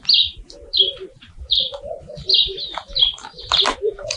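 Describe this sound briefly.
A bird chirping over and over in short high notes, mixed with sharp crackles and snaps as fingers tear roots out of the potting soil.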